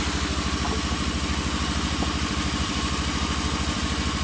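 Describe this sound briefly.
Sawmill band saw running steadily, its blade cutting albasia wood into rafters over the steady hum of the machine's drive.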